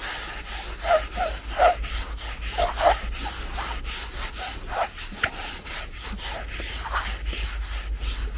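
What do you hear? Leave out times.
Small hand shovel digging into beach sand, scraping and tossing it in repeated quick strokes.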